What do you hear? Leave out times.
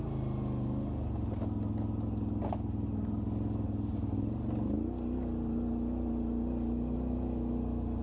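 ATV (quad bike) engine running under load, its pitch rising and falling again and again as the throttle is opened and eased.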